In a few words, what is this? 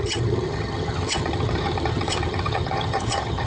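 clock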